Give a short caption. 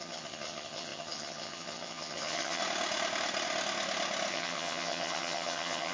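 Vintage four-cylinder engine of the Jack Ford Special, a Ford-based speedster, idling steadily.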